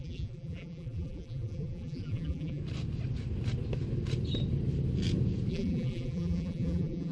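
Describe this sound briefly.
A knife blade striking a husked coconut's shell.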